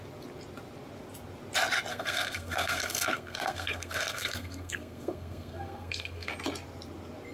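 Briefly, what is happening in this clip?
Close-up eating sounds: chewing and biting of crispy fried chicken skin and chicken feet, with scattered sharp crunches and wet chewing.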